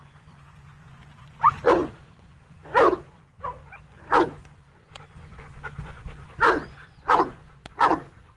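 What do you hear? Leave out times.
Dogs barking.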